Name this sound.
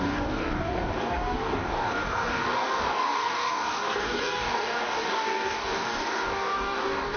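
motorcycle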